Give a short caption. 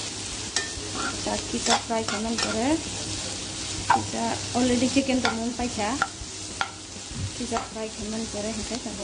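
Chicken and shredded cabbage stir-fried in a nonstick frying pan: hot oil sizzling under the repeated scrapes and taps of a steel spatula turning the food.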